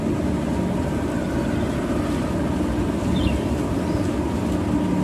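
Steady low rumble of distant engine or machinery noise carrying over the lake, with a faint high chirp about three and a half seconds in.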